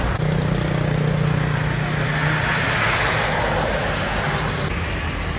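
Road traffic: a vehicle passing on the highway, its tyre and engine noise swelling to a peak midway and then fading away.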